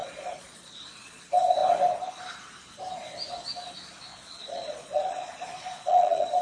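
A bird calling with a low cooing call, repeated in phrases about a second long with short gaps between them.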